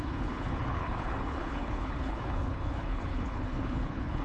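Steady wind rush and tyre rolling noise on a bicycle dashcam's microphone while riding along a paved cycle path.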